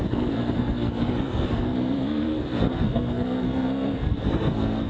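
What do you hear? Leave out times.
Off-road motorcycle engine, heard from the rider's helmet, revving up and dropping again and again as the rider shifts gears and opens and closes the throttle.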